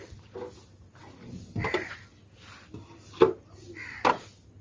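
Long-handled metal scraper scraping cow dung over dry dirt into a metal pan: a few short scrapes and knocks, the sharpest about three and a half and four and a quarter seconds in.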